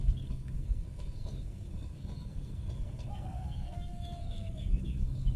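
Small birds chirping over and over, and a rooster crowing once, a drawn-out call starting a little over three seconds in, all over a steady low rumble.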